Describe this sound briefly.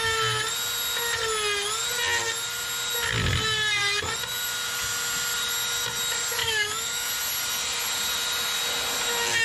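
Scattered clicks and knocks of tools being handled.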